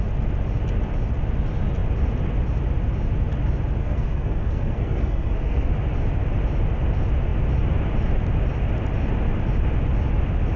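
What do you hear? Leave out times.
Steady low rumble of a lorry cruising at motorway speed, its engine drone and tyre and wind noise heard from inside the cab.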